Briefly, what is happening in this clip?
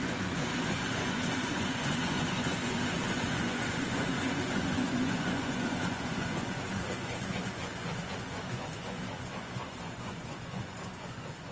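Steam-hauled train of vintage passenger coaches rolling past, wheels clattering steadily over the track.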